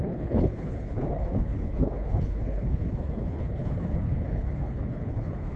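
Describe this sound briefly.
Steady wind rush and road rumble on a helmet-mounted camera as a bicycle rides along a city road in traffic.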